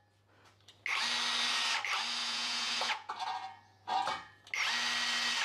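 Cordless 18 V battery rivet gun, a Makita-battery replica, running its motor twice for about two seconds each as it pulls a 4 mm pop rivet, with a short dip partway through the first run and a brief click between the two runs.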